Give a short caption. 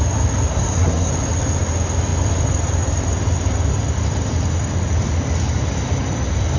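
Hastings diesel-electric multiple unit 1001 pulling away under power, its English Electric diesel engine giving a heavy low rumble.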